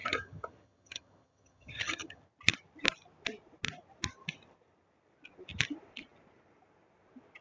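Close handling noises: an irregular run of sharp clicks and rustles for about five seconds, then another short cluster about five and a half seconds in.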